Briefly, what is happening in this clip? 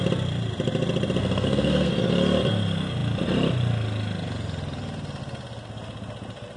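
Small youth ATV engine running under a child's throttle, its pitch rising and falling several times.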